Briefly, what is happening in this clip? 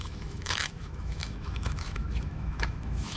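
Blue Java banana being torn open and its skin peeled back by hand.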